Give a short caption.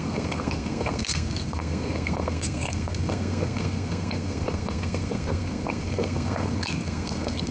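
A person biting and chewing spicy buffalo chicken wings: irregular sharp crunches and smacks of the mouth, some louder than others, scattered throughout.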